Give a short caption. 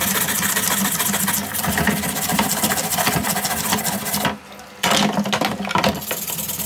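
A stiff brush scrubbing the plastic housing shells of a Makita 6222D 9.6 V drill in a basin of soapy water, in long bouts of rapid strokes with a few short pauses.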